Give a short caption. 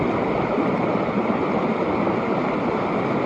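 Shallow snowmelt creek flowing over rocks: a steady, even rush of running water.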